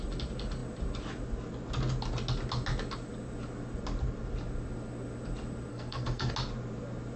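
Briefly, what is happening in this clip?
Computer keyboard typing: short bursts of quick keystrokes with pauses between them.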